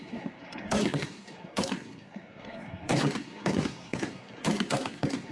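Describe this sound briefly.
Rifle fire from several shooters on a range: single shots in a quick, uneven stream, often overlapping, each with a short echo.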